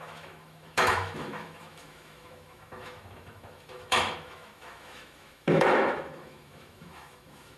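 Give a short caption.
Sharp knocks and clunks of a steel motorcycle fuel tank and a hand tool being handled on a wooden workbench while a fuel line is worked off it: four louder knocks with a short ring after each.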